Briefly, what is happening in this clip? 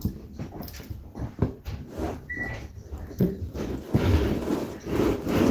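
Tin snips cutting along a cardboard shipping box: a series of short cuts and clicks.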